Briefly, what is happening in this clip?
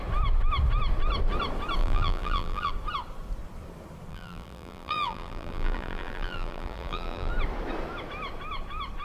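Bird calls.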